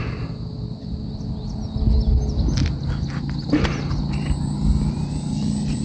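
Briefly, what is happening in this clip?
Electric motor and propeller of an E-flite Night Radian 2.0 m RC motor glider buzzing in flight.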